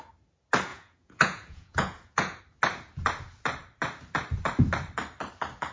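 Plastic ping-pong ball bouncing on a hardwood floor: a run of sharp, high clicks that come faster and closer together as the ball settles.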